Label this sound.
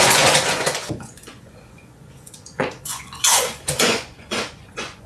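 snack bag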